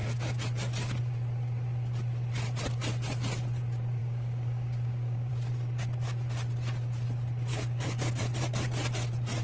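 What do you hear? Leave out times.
A folding knife with an M390 steel blade slicing thin strips off corrugated cardboard in quick repeated strokes, each cut short and crisp, with a few brief pauses: the repeated cuts of an edge-retention test. A steady low hum runs underneath.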